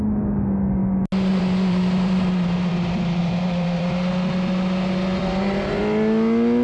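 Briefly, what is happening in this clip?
BMW S1000RR's inline-four engine at track speed with wind rush.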